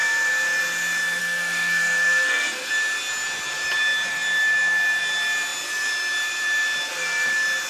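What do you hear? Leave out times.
Cordless upright vacuum with a double brush-roll head switched on: the motor whine rises to a steady high pitch and runs while the rollers drive the head along the tile floor.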